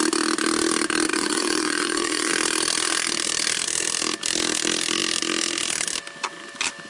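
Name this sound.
caulking gun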